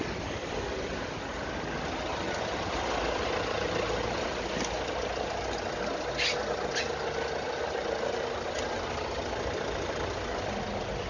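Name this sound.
vehicle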